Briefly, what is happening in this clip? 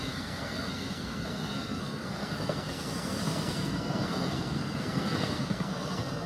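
Amtrak Silver Star passenger train passing at speed, its steel wheels rolling over the rails.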